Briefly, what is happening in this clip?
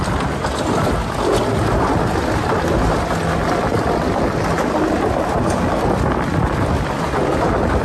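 Continuous rumbling noise from riding in an open golf buggy along a wooden boardwalk: the tyres rattle over the planks while wind buffets the microphone.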